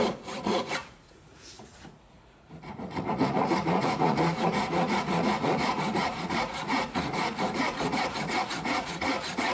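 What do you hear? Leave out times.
Brass-backed backsaw cutting down a line in a wooden baluster by hand, a steady run of back-and-forth rasping strokes.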